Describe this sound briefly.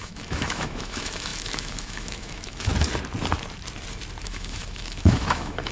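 Hands crushing and squeezing dyed gym chalk powder and clumps: a soft, continuous crumbling crunch with irregular sharp crackles.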